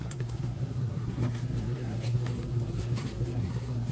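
Trading cards slid and flipped through in gloved hands, giving faint soft ticks over a steady low hum.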